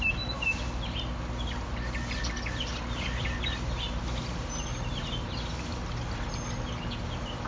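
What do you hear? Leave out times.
Small birds chirping and trilling in short, scattered calls over a low steady hum.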